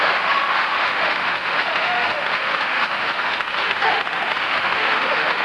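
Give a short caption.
Audience applauding steadily for the Best in Show winner.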